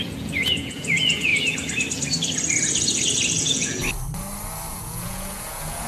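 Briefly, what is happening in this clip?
Small birds chirping and calling in repeated short phrases over a low hum.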